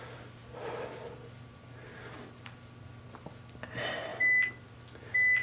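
Workout-video interval timer sounding three short, high beeps about a second apart in the second half, counting down the last seconds of a 30-second stretch interval. Before them, soft breaths.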